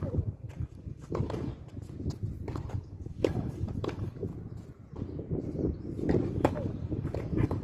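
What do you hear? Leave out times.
Tennis rally.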